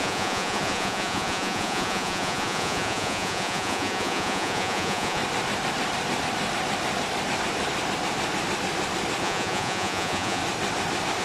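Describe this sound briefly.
Picanol rapier weaving looms running at full speed: a dense, unbroken mechanical clatter. Many looms in the weaving hall run together.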